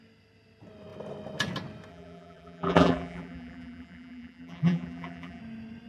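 Steady machinery hum from a hydraulic shed-hauling trailer as it lowers a wooden shed off its tilted bed, with a loud clunk about three seconds in and a sharp knock near five seconds.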